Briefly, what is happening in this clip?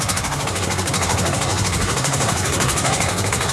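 Small diesel engine of a paddy-field boat tractor running steadily under load while it tills flooded mud, with a fast, even knocking beat.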